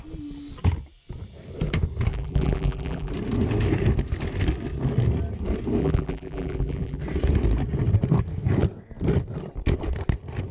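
Plastic wheels of a Lego street sweeper rolling and clattering across the floor, heard as a dense rumble with many small knocks through a camera riding on the toy.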